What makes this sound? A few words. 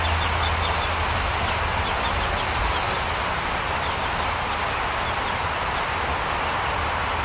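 chicken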